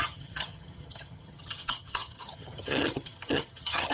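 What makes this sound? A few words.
ice chewing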